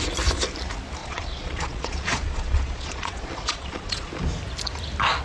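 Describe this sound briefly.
Close-up eating sounds: biting into and chewing a big mouthful of whole green chili peppers and stir-fried rice vermicelli, with many sharp wet clicks and crunches.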